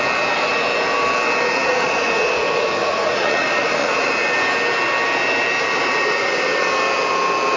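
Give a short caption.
1950s Kirby upright vacuum cleaner running steadily: a constant rush of air with a steady whine from its motor.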